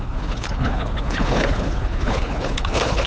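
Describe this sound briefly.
Plastic toy figures being handled and turned over, giving scattered light clicks and rustles over a steady low rumble.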